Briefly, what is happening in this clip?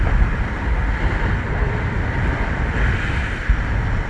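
Rough sea surf breaking and washing over a rocky shoreline, a continuous hiss and rush, with wind buffeting the microphone.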